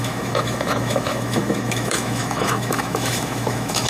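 Metal fork clicking against a white bowl as cauliflower florets are stirred into thin batter: scattered light clicks, with two sharper ones about two seconds in and near the end.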